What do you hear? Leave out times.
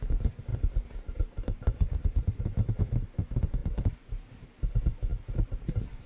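Fingertips and nails tapping and rubbing quickly on an inflated rubber play ball held close to the microphone, a dense run of hollow thumps and taps with a few short pauses.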